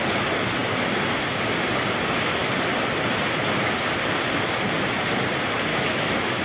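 Steady rain falling, an even unbroken hiss with a few faint ticks.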